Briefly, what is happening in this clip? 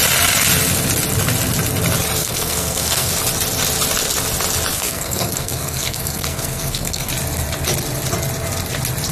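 Food frying in a hot pan, a steady sizzle of oil.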